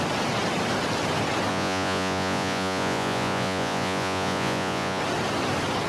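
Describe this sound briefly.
Fast, muddy mountain river rushing over rocks: a loud, steady rush of water.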